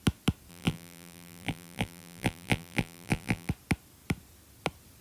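A stylus tapping and clicking on a tablet screen as numbers are handwritten: a string of sharp, irregular clicks, roughly three a second, with a short pause about half a second in.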